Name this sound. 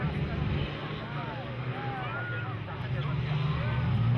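truck engine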